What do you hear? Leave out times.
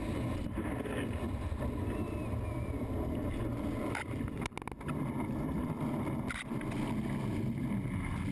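Steady rush of water and wind on a wakeboard-mounted camera as the board planes across the lake.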